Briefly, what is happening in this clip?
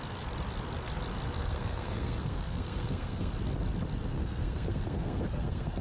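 Wind buffeting the action camera's microphone on a moving road bike, a steady low rumble mixed with tyre and road noise.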